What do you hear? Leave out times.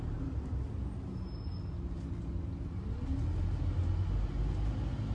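Scania N230UD double-decker bus's five-cylinder diesel and road noise heard from the upper deck while under way: a steady low drone. The engine note dips and rises a couple of times as the bus eases off and picks up speed again.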